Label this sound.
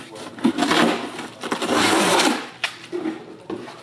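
handling noise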